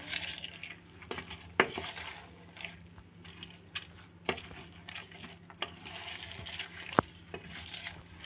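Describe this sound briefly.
Metal spoon stirring moist boiled moth beans with chopped onion and tomato in a steel pot: repeated rustling scrapes, with sharp clinks where the spoon strikes the side of the pot.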